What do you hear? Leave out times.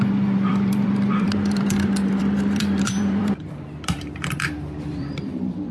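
Small metal clicks, taps and light clatter as the parts of a spring dial scale's mechanism are fitted into its steel housing by hand and screwdriver.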